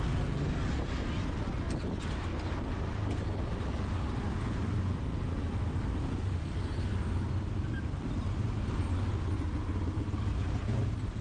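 Steady motor-vehicle engine and road noise, a low rumble under a broad hiss, heard while riding through city traffic.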